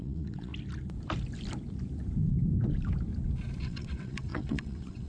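Water noise on a fishing kayak at sea: a steady low rumble with scattered light clicks and knocks, swelling louder about two and a half seconds in.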